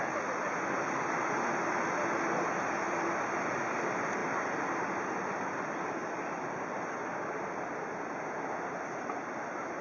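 Wind buffeting the microphone of a compact camera mounted on a moving bicycle, a steady rushing noise.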